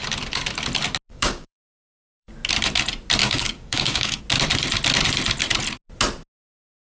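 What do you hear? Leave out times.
Rapid typing on a computer keyboard in three runs separated by short silences, the first two runs each ending with a single louder keystroke.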